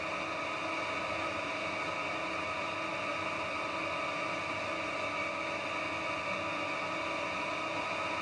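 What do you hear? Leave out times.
Metal lathe running steadily under power cross feed, with a whine of several held tones from its motor and gearing. The tool is cutting a black Delrin (acetal) rod dry, without coolant.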